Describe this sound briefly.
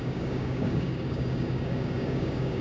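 Steady engine and road noise inside a moving truck's cabin at cruising speed, with a constant low hum and no change in pitch.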